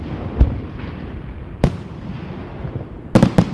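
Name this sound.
fireworks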